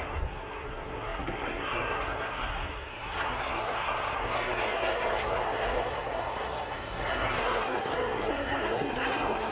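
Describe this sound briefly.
Airbus A320's IAE V2500 jet engines on final approach, a rushing jet noise that grows louder as the airliner comes in to land. Gusty wind rumbles on the microphone underneath.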